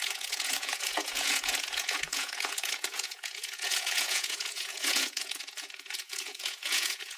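Thin clear plastic bag crinkling and crackling continuously as hands work it off a bundle of sleeved power-supply cables.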